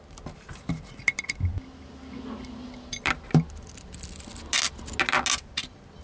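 Small metal air fittings clicking and clinking against a plastic-bodied air regulator and filter as they are handled and taken apart, with louder clusters of clicks about three seconds in and again around five seconds in.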